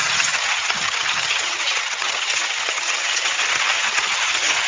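Steady monsoon rain falling: an even hiss of many drops landing on a water-covered flat roof and the trees around it.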